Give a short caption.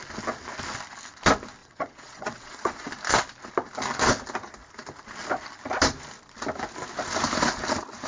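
Bubble wrap and packing tape being handled and pulled open: plastic crinkling and rustling, broken by many sharp crackles.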